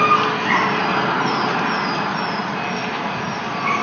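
Steady outdoor background noise, with a short high tone right at the start.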